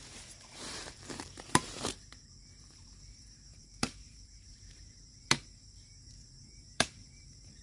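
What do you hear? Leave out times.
A blade chopping into a woody cassava stem.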